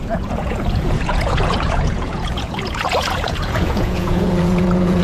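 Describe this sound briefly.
Shallow river water splashing and lapping around hands as a walleye is let go into the current, with scattered small splashes.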